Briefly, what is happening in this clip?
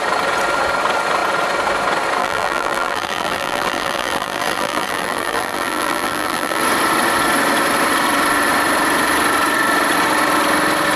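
Milling machine face-milling the top of a rusty steel block with an insert face-milling cutter: a steady metal-cutting noise with a ringing whine.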